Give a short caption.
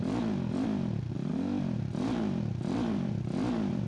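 Bored-up Yamaha Vega ZR single-cylinder four-stroke engine running through a prototype silent-type exhaust.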